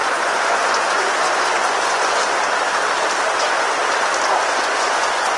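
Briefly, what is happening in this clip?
Heavy rain falling steadily, a continuous even hiss of rain on the ground and foliage.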